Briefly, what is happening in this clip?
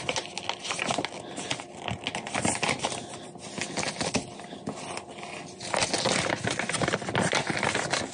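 A sheet of US letter paper being folded and creased by hand: irregular crinkling and rustling, with short sharp crackles as creases are pressed in.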